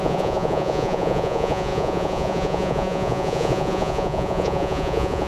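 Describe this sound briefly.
Fishing boat engine running steadily.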